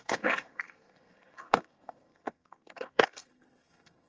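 Freestyle skateboard knocking and scraping on rough pavement while tricks such as pogos are practised: a scrape in the first second, then a run of sharp clacks, the two loudest a little under 2 s in and about 3 s in.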